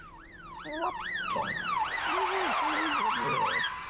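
Police van siren wailing rapidly up and down, about two to three sweeps a second. It grows much louder about a second in, with a second wail overlapping out of step, and cuts off near the end.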